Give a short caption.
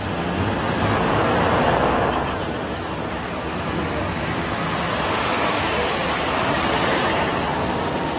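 Classic cars driving slowly past one after another, their engines running at low speed.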